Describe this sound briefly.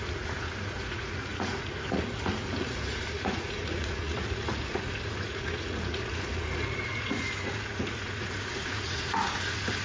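Shrimp and carrots sizzling in sauce in a frying pan while being stirred, with a utensil knocking against the pan now and then.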